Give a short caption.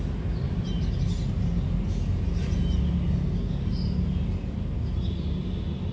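Outdoor background of a steady low rumble with a few faint bird chirps.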